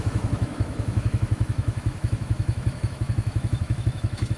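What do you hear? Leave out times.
Small step-through motorcycle engine idling with an even pulsing beat.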